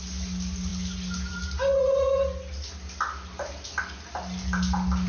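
Water dripping: a string of short pitched drops that come faster toward the end, over a steady low hum. A short, loud pitched sound comes about one and a half seconds in.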